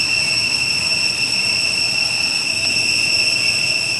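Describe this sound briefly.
A steady chorus of insects: a constant high-pitched drone that does not change in level.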